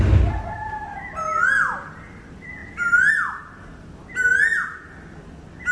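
A bird calling over and over, about every one and a half seconds; each call is a short note that slides up in pitch and then falls away. A low thud sounds right at the start.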